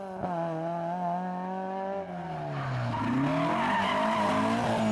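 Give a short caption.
Historic rally cars, a Fiat 131 Abarth and air-cooled Porsche 911s, driven hard one after another through tight bends. Their engines rev up and fall back through gear changes, and the tyres squeal as the cars slide.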